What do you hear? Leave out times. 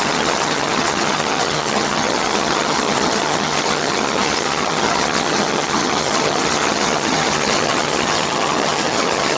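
Steady rush of a small rocky mountain stream, water pouring through a shallow riffle over stones.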